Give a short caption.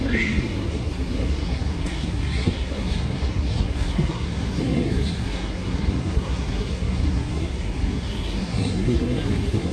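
Sparrows chirping faintly now and then over a steady low outdoor rumble.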